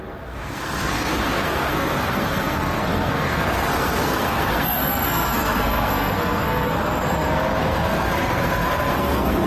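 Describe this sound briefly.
Street traffic noise.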